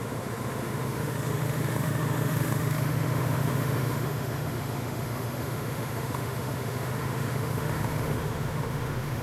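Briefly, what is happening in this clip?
English Electric Class 20 diesel locomotive's turbocharged engine, heard close from the cab side window as the train moves off under power.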